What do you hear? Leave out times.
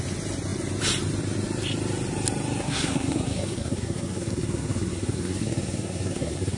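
Hands digging and scooping wet mud and clods around a hole in a dried pond bed: scattered soft scrapes and clicks over a steady low hum.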